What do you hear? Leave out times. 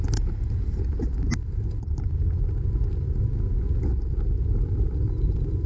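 Steady low rumble of wind buffeting and road vibration on a bike-mounted camera's microphone while riding.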